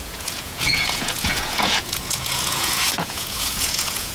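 Plastic wrapping crinkling and rustling as a shrink-wrapped bundle of paper flyers is opened by hand, with scattered small ticks and one sharp click near the end.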